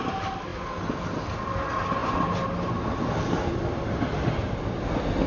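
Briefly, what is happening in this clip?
Motorised LEGO City 60051 high-speed train running on plastic track, its motor and wheels clattering.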